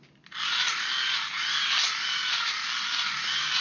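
Cheap hand-crank USB dynamo generator being cranked steadily from about half a second in: a whirring from its small gearbox that wavers in pitch with each turn of the handle. Loaded by a 5-watt LED strip drawing too much current, its plastic gears grind and skip against each other.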